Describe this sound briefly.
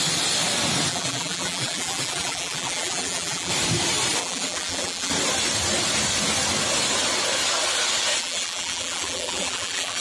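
High-pressure water jet from a Hawk pump car-washer rated at 200 bar, spraying onto a car's paintwork with a steady hiss.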